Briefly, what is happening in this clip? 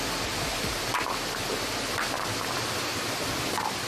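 Steady hiss of rain.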